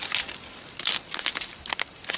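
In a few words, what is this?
plastic packaging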